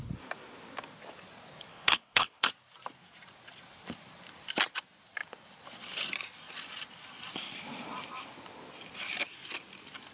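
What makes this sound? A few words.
knocks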